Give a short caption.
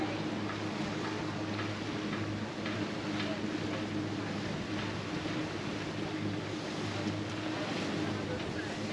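A passenger boat's engine running steadily under way, with water rushing past the hull and wind on the microphone.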